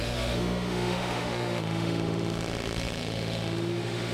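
ATV engine in a converted lawn tractor running hard at steady high revs as the mower spins donuts on gravel. Its pitch shifts slightly about two seconds in.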